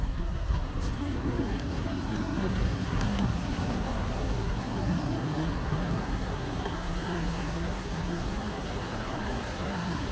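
Outdoor ambience: wind on the microphone and a low engine hum, the hum settling on one steady pitch in the second half.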